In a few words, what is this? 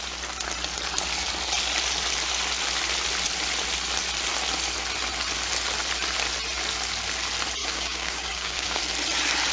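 deep frying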